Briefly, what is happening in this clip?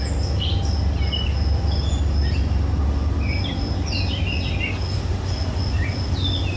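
Outdoor garden ambience.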